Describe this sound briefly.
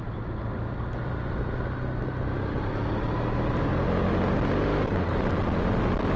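A 2010 Triumph Bonneville T100's parallel-twin engine running under steady wind rush on the camera microphone while riding in traffic.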